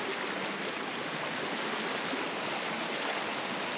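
A small creek running over rocks: a steady, even rush of water.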